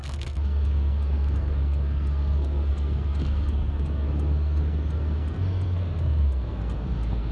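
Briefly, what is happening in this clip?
Inside a car driving in heavy rain: the engine and the tyres running on a wet road make a steady low rumble, with raindrops ticking on the car.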